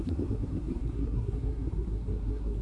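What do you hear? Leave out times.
Honda CB600F Hornet's inline-four engine running at low road speed, its pitch rising and falling with the throttle.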